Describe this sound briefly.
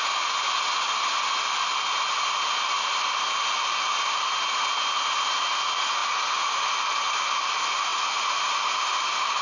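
Hair dryer blowing steadily with a high whine.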